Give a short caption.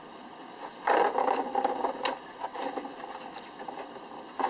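Plastic ball rolling around the enclosed track of a circular cat scratcher toy, batted by a kitten's paw.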